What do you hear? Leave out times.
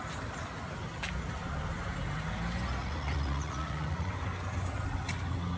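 Steady low engine rumble whose pitch slowly wanders, with a few light clicks over it.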